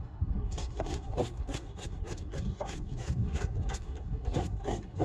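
Metal fish scaler scraping the scales off a porgy in quick, rasping strokes, about three a second.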